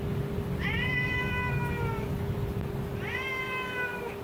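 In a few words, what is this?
cat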